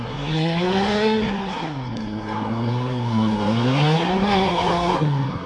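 A rough-truck race vehicle's engine revving hard and easing off under load as it drives over dirt mounds. The pitch climbs for about a second and a half and drops, holds, then climbs and falls again near the end.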